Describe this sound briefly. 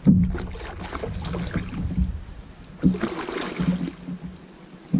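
Double-bladed kayak paddle strokes in calm water: repeated dipping splashes and drips, with scattered sharp knocks.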